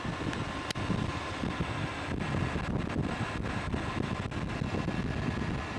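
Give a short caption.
Pickup truck engine idling steadily.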